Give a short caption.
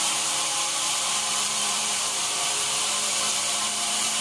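Large sawmill band saw cutting lengthwise through a mahogany log: a steady sawing noise, mostly high, over the hum of the machine.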